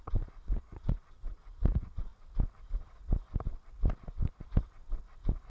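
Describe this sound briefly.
Running footfalls on a dirt trail, heard through the camera carried by the runner.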